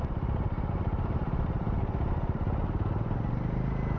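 Motorcycle engine running at low speed close by as the bike rolls slowly onto a ferry deck, a steady stream of rapid low firing pulses.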